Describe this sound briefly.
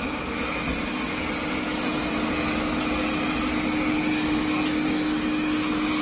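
Lambot A1 robot vacuum running on a hardwood floor.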